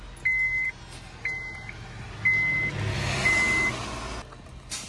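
A 2010 Honda Civic's warning chime beeping about once a second, each beep about half a second long and growing fainter. About two seconds in, the starter cranks the engine for a little over two seconds, louder than the chimes.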